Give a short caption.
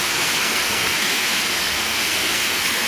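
Heavy tropical downpour: rain pouring down hard in a steady, loud hiss that swells a little now and then.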